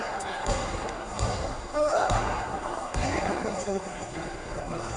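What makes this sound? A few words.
basketball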